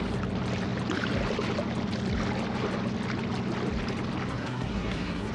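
Steady wind and water noise from waves lapping against jetty rocks, with a low steady hum underneath.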